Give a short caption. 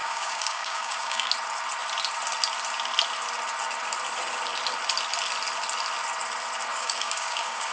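Wire whisk beating a liquid egg, creamer and cinnamon mixture in a large mixing bowl: steady sloshing and swishing with faint irregular ticks of the whisk against the bowl.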